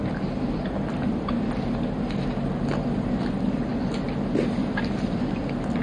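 A toddler chewing a fried shrimp, with faint wet mouth sounds and scattered small clicks, the loudest one a little before the end, over a steady low room hum.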